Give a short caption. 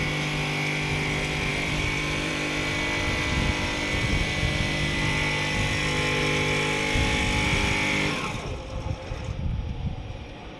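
Richpeace single-needle frame-type quilting machine running as its sewing head stitches across the quilt: a steady mechanical hum with a high whine.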